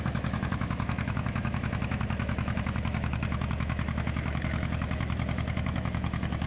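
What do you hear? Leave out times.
Farmall M tractor engine running hard and steady under load, pulling a weight sled. The loud, even exhaust beat holds throughout.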